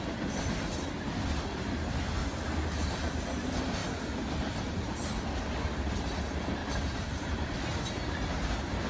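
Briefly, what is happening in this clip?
Coal train's hopper cars rolling past steadily: a loud, continuous rumble of wheels on rail, with irregular sharp clicks and clanks scattered throughout.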